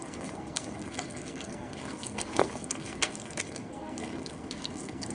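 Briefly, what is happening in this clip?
Spatula stirring a moist mix of grated cassava and coconut in a glass bowl: steady, faint, wet stirring and scraping, with scattered sharper clicks.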